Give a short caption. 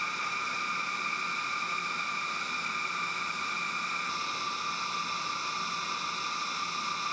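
TIG welding arc running steadily: an even hiss with a constant high-pitched whine through it.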